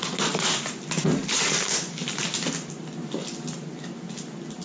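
Packaging being torn and picked off the end of a cardboard shipping tube by hand: a run of crinkles and clicks, with a longer, louder rip about a second in, then quieter handling.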